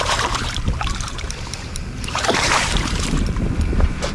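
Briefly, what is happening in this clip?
A hooked black drum splashing at the water's surface as it fights the line.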